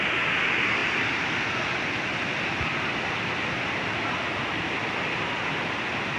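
Whitewater rapids rushing over and between boulders in a river: a steady, unbroken rush of water.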